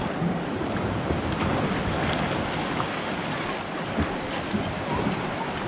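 Sea water washing against shoreline rocks, a steady surf hiss, with wind on the microphone and a few faint clicks.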